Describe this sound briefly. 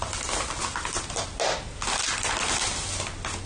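Plastic packaging and bubble wrap crinkling and crackling as a parcel is opened by hand, with a handful of louder sharp crackles at irregular moments.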